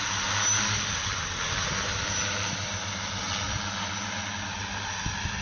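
JT6L-606 multirotor agricultural sprayer drone's motors and propellers humming steadily in flight, growing slightly quieter as it flies away.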